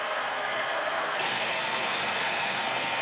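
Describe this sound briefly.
Fire trucks' diesel engines running steadily, an even engine noise with a faint high whine.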